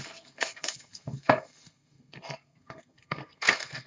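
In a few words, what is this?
wrapper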